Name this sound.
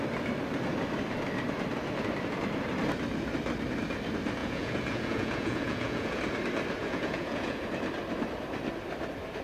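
freight train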